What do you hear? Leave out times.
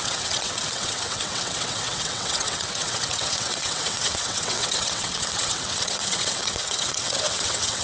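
Steaks sizzling on a steel grill grate over a stream of molten lava: a steady crackling hiss with scattered pops.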